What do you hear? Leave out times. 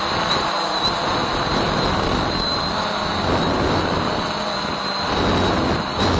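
Voyager 3 drone's electric motors and propellers, heard through its onboard camera: a continuous buzzing whine whose pitch drifts up and down as the throttle changes, over a rushing noise, with a thin high steady tone.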